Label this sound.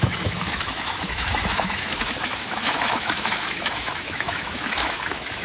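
water splash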